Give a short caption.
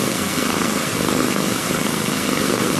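Siberian cat purring steadily and faintly while being stroked.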